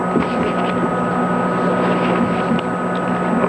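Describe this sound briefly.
Steady electrical hum and hiss from the recording and sound system, with a few faint knocks.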